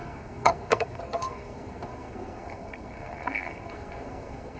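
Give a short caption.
A few sharp clicks and taps from a baitcasting rod and reel being handled.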